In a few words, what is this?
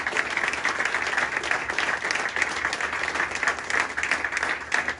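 applause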